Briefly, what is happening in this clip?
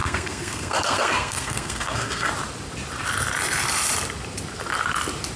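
The zipper of a small rubbery coin purse being pulled open, with crinkly rustling as it is handled and its sequins and glitter flakes are shaken out onto slime. The sound comes in short spells of scraping and crackle.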